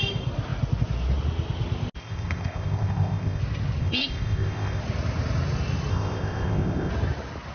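Motorcycle riding through traffic, heard from a helmet-mounted camera: a steady low rumble of engine and wind on the microphone, with a short high-pitched beep about three and a half seconds in.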